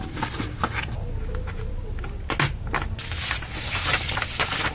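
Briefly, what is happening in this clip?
Printed paper sheets rustling as they are handled, with several sharp clicks from a small plastic desk tool being fiddled with.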